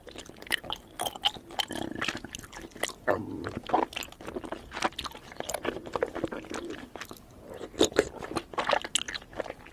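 Close-miked chewing of tapioca pearls: a steady run of wet mouth clicks and smacks, quieter over the last couple of seconds.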